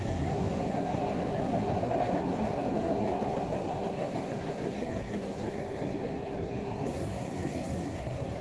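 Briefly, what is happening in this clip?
Long freight train of covered hopper cars rolling past on curved track: a steady rumble of wheels on rail.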